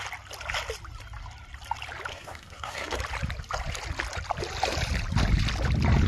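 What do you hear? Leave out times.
Shallow water splashing and sloshing as a cast net is drawn in and lifted out, with quick dripping splashes from the net.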